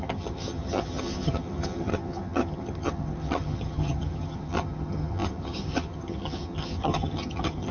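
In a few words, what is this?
food packaging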